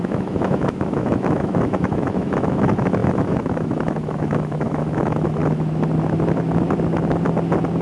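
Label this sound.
boat engine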